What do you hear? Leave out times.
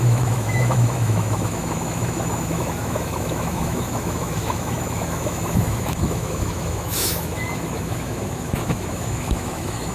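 Steady rushing and bubbling of aquarium filters and air pumps in a fish store.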